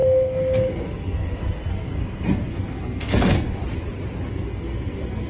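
Toronto Rocket subway car at a station: the last note of the door-closing chime rings for about a second, then the sliding doors shut with a thump near the middle, over the steady hum of the car's equipment.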